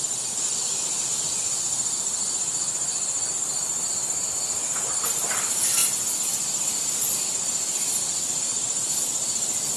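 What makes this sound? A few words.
car engine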